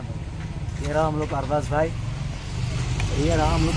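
Men's voices talking over a steady low rumble of street traffic.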